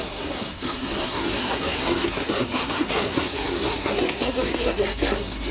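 A leather-care instant-shine wipe rubbed back and forth over the coated monogram canvas of a vintage Louis Vuitton Speedy handbag, in quick repeated strokes.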